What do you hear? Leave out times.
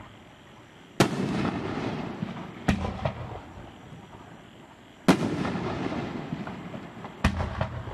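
A 3-inch, 500-gram Dominator Nishiki Kamuro Super Finale fireworks cake firing shot after shot.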